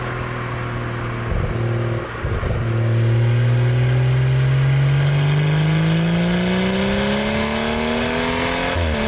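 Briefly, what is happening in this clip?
BMW M140i's turbocharged straight-six through an Akrapovic Evolution Line exhaust with no petrol particulate filter, heard at the tailpipe while driving.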